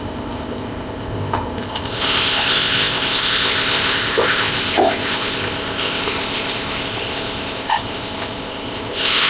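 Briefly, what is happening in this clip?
Beef and garlic frying in oil in a skillet, a quiet steady sizzle with a few clicks of the spatula against the pan.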